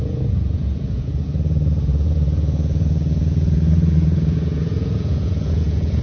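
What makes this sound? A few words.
motorcycle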